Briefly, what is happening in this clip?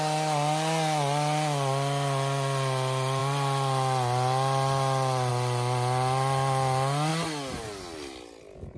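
Stihl MS 180 chainsaw's small two-stroke engine running at high revs with a wavering note.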